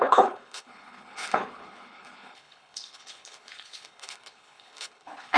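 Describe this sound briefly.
Newspaper wrapping crinkling and rustling as it is handled.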